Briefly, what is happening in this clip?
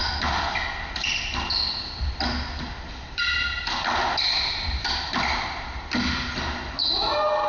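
A squash rally.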